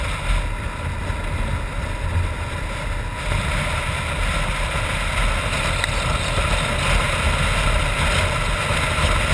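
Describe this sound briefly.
BMW F650GS Dakar's single-cylinder engine running at road speed, mixed with steady wind rush on the helmet-mounted microphone.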